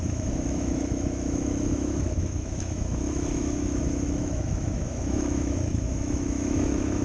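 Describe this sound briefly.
Suzuki DR 400 dual-sport motorcycle's single-cylinder four-stroke engine running under load, its pitch rising and falling with throttle and gear changes.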